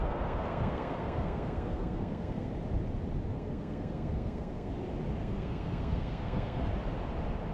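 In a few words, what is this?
ocean waves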